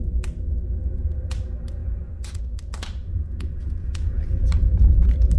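Crumpled paper being handled, giving sparse, irregular crinkles and clicks over a low steady drone that swells near the end.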